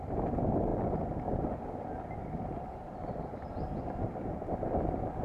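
Wind buffeting the microphone of a road bike riding along at speed, an uneven rumbling rush that swells about half a second in and again near the end.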